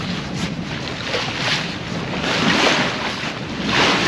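Wind buffeting the microphone over the rush of sea water along the hull of a small sailboat under way, swelling a little louder about two and a half seconds in.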